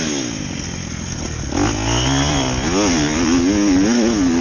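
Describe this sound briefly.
Motocross bike engine revving hard and easing off again and again around the track. Its pitch climbs as it pulls and drops each time the throttle closes for a corner or jump, under a steady hiss of wind on the microphone.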